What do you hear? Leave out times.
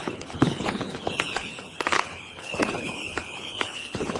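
Fireworks going off: many sharp bangs and crackles, several rumbling booms, and repeated whistling tones that slide down in pitch.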